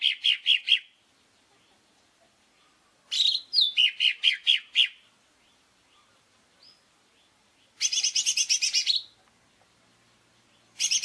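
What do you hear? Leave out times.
Cucak ijo mini, a small green leafbird, singing in about eight short bursts.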